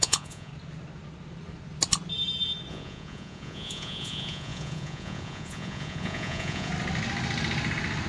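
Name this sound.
scissors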